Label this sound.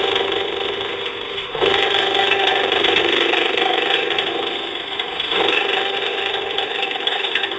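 wood chipper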